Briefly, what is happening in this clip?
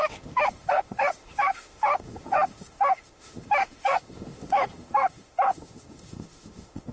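A beagle baying while running a rabbit's scent trail.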